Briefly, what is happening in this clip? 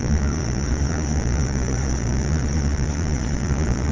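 Steady high-pitched insect chorus over a constant low outdoor rumble.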